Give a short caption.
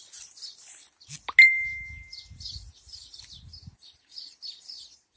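Small garden birds chirping in the background, short high calls scattered throughout.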